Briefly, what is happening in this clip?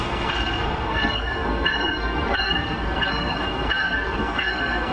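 Amtrak passenger train led by a Siemens Charger diesel locomotive running past: a steady low diesel rumble and the continuous rolling noise of steel wheels on rail, with a few thin, steady high squealing tones over it.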